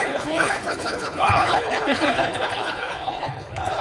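Several people talking at once in a large gym hall: overlapping, indistinct chatter with no single clear voice.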